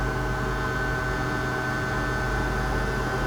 Poznan, underground parking lot - garage ambience
sound ambience in the underground parking lot in apartment building. a power box resonates the whole area. water flowing sewage pipes, hum form ventilation ducts. at the end of the recording there is a noticeable crack. it's crack of cartilages in my ankle when i moved my foot :)
Poznań, Poland, 12 August 2012, 14:23